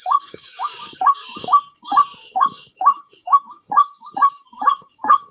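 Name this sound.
waterhen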